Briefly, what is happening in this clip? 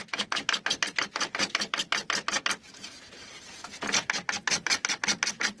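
A saw ripping lengthwise through a thick wooden board, in bouts of fast, even strokes broken by short pauses.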